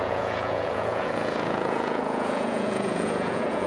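AgustaWestland HH-139 twin-turbine military helicopter flying past close by: a loud, steady, rapid rotor beat over the turbine noise.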